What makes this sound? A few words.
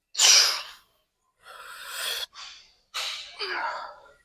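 breathing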